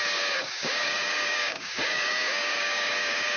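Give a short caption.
A 3/8-inch air impact wrench running hard in several long bursts with short pauses, spinning the seized upper nut off a front sway bar link stud while the stud is held with a wrench.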